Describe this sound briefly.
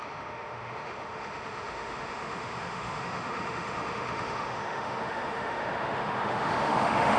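Scania R400 hooklift truck's diesel engine and tyres as it drives past on the road.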